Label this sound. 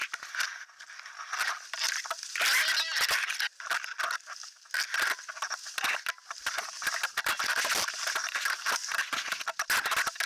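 fabric rubbing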